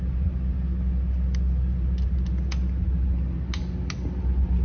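Click-type torque wrench giving a few sharp, separate clicks as the PCV valve bolts reach their 9 Nm setting, over a steady low hum.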